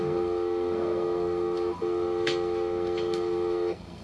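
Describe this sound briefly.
Telephone tones through a phone's speaker.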